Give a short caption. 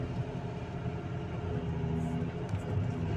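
Excavator's diesel engine and hydraulics running steadily under load as the bucket digs, lifts and swings.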